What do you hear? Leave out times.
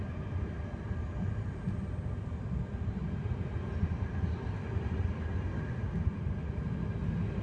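Dutch NS intercity train's carriages rolling along the platform.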